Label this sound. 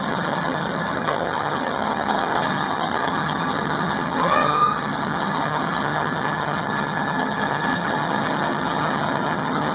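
forklift engine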